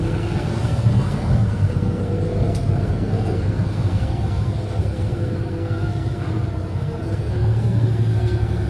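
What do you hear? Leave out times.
Bus running along the road, heard from inside the passenger cabin: a steady low drone with faint whining tones that rise and fall slowly.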